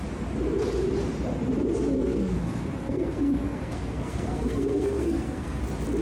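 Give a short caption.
Racing pigeons cooing.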